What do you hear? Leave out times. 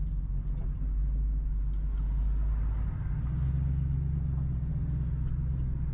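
The V8 engine of a 1968 Chevrolet Camaro SS running, heard from inside the cabin as the car pulls away and picks up speed.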